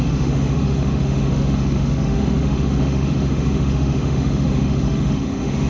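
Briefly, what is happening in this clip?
Helicopter in flight, heard from inside the cabin: a loud, steady engine and rotor drone with a fast low beat.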